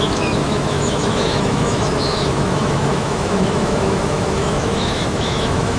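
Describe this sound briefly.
Flying insects such as bees and flies buzzing faintly as a steady low hum, with short high chirps here and there.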